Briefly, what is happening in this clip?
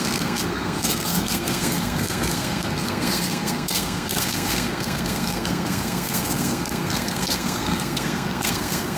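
Folded paper triangle units of a 3D origami model rustling and clicking as they are handled and slotted together: scattered small crisp ticks and rustles over a faint steady hum.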